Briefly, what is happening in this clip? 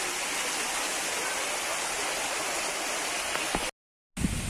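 Mountain stream rushing over stones, a steady hiss that sounds like rain falling.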